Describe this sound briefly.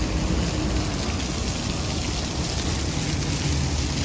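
Park fountain splashing into its basin, a steady rush of falling water, with city traffic rumbling past.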